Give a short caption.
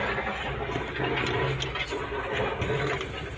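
Steady low hum of an engine running.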